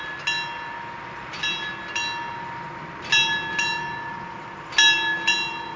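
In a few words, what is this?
crossing bell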